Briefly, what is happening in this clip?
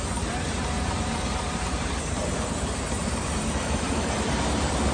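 Band saw mill running and cutting through a log as it is fed past the vertical blade.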